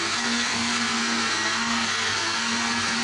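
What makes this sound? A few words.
blender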